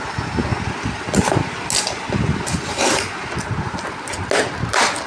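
A small cardboard parcel being torn open and handled, with about half a dozen short ripping and crinkling noises over low handling rumble.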